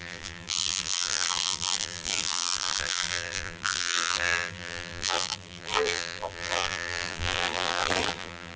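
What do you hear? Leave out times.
A hand scoop digging repeatedly into a bank of gravelly red clay and dirt, irregular scrapes and crunches, as the dirt is loaded into a plastic gold pan.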